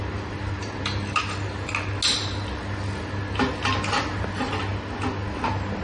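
Small, irregular clicks and ticks of a screwdriver turning screws and a plastic holder being fitted onto a machine's metal top panel, the sharpest click about one and a half seconds in. A low, steady hum runs underneath.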